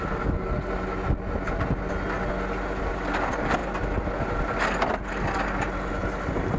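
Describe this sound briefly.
Fishing boat's engine running steadily, with short knocks now and then and voices over it.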